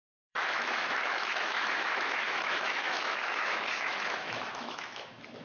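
Audience applauding: dense clapping that cuts in abruptly about half a second in, holds steady, then dies away over the last second and a half.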